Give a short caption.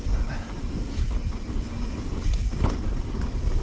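Mountain bike riding fast down a dirt trail, heard from an on-board action camera: a continuous rumble of tyres and wind on the microphone, with scattered knocks and rattles from the bike over bumps.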